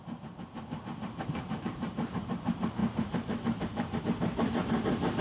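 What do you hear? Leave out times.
Steam tank locomotive hauling a train of coal hopper wagons past.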